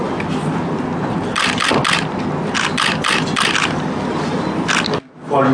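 Camera shutters clicking in quick runs over a steady room background: three clicks about one and a half seconds in, four more around three seconds, and a single one near five seconds. These are press cameras photographing a posed group.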